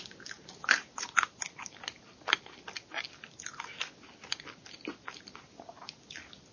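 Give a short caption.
Close-miked chewing of a mouthful of hazelnut chocolate cake, with frequent irregular sharp crunches.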